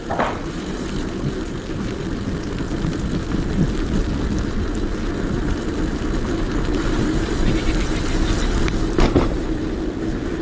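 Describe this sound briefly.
Bicycle riding on a wet road in the rain: a steady rush of tyre and wind noise with a low hum, slowly growing louder, with a few sharp clicks.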